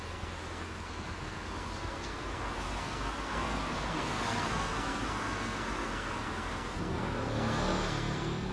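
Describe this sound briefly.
City street traffic: vehicles driving past.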